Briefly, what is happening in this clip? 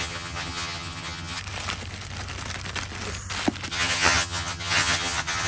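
Tissue paper rustling and crinkling as a hand pulls at its sticker seal, after sparse handling of a paper card with one sharp tap.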